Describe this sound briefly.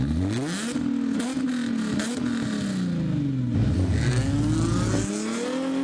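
2013 Hyundai Genesis Coupe's engine and exhaust revved repeatedly, the pitch climbing and falling with each blip.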